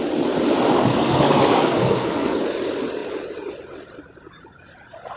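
A car driving through deep floodwater on a road, its tyres pushing and spraying water in a rushing wash that swells and then fades away as it passes and moves off.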